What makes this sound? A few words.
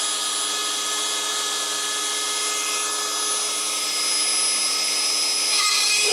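rotary tool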